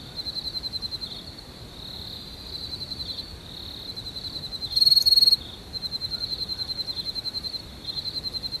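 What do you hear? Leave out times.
Crickets chirping.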